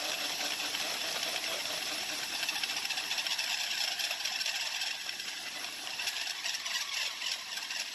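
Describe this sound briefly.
Cordless drill driving a 3-inch hole saw through the centre of a cast-iron brake rotor: a loud, harsh, high-pitched metal-cutting noise.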